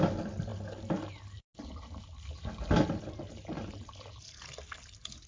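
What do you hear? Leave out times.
Running water and splashing, broken into several short stretches that start and stop abruptly.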